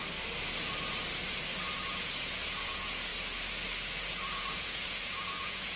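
Heavy rain pouring steadily, with the low drone of truck engines running underneath.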